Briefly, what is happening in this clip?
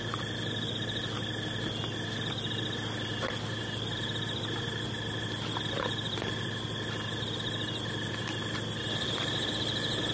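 A night chorus of crickets and other insects trilling steadily at several pitches, over a steady low hum. A few short clicks and knocks stand out now and then.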